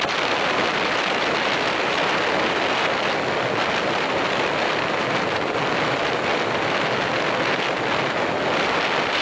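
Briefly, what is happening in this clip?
Wind rushing over the microphone of a bicycle-mounted camera riding at speed in a road-race bunch: a steady rush of noise.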